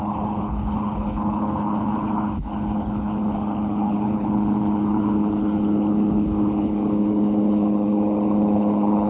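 Gyroplane engine and pusher propeller droning at a steady pitch, with a brief dropout about two and a half seconds in.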